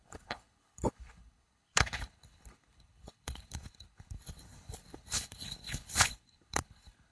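Close handling noise: rustling, scraping and clicking in irregular spells, first about two seconds in and then from about three and a half to six and a half seconds in, over a faint steady high whine.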